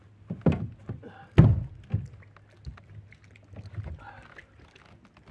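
A few sharp thumps and knocks on a bass boat's deck, the loudest about one and a half seconds in, while a caught fish is handled at the bow.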